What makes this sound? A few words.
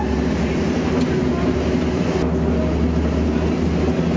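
train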